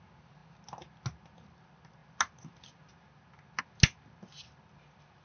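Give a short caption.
Plastic building bricks clicking and snapping together as pieces are pressed onto a model: an irregular series of sharp clicks.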